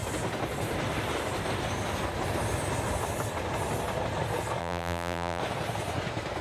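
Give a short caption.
Freight train of tank cars and gondola wagons rolling past, steel wheels clattering over the rail joints.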